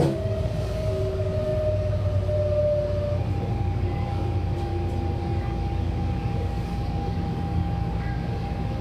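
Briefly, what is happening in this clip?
MTR Tung Chung line A-train heard from inside the car: a steady rumble of wheels and running gear under the whine of the traction motors.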